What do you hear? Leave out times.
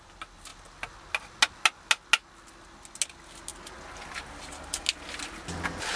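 A hammer tapping a pointed marking tool against a pipe, a quick run of sharp taps to nick a line into its surface.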